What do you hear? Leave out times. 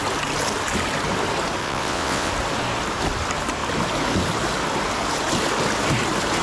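Fast river water rushing past and against a plywood canoe's hull as it runs into rapids.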